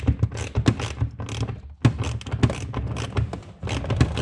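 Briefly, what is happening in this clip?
Hand ratchet with a socket clicking as it loosens the 15 mm nuts holding a car seat to the floor, in runs of rapid clicks with occasional knocks of the tool.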